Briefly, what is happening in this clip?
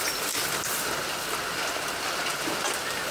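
Small birds chirping in short bursts a few times over a steady hiss of rain on a corrugated metal roof, with scattered light taps.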